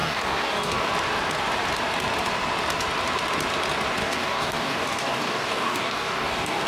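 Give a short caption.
H0-scale model freight train of grain hopper wagons rolling by on model track.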